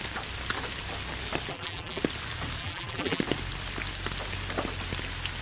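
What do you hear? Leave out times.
Steady rain: an even hiss with many separate drops ticking irregularly, over a steady low rumble.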